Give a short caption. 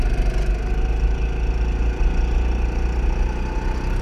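Go-kart motor running at speed, heard from the driver's seat.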